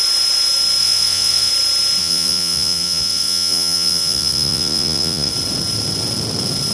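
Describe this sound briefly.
Electric Align T-REX 600E RC helicopter heard from the camcorder mounted on it in flight.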